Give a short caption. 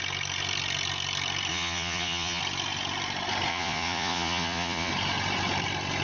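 Massey Ferguson 240's Perkins three-cylinder diesel running steadily under load as it drives a rotavator tilling the soil.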